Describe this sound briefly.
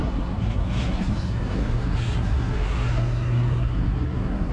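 Busy city traffic: a steady low rumble of motor vehicles.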